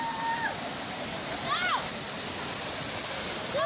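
A fast, swollen stream rushing steadily over a rock ledge in a small cascade. People's voices shout over it: a long held call at the start and a short rising-then-falling yell about two seconds in.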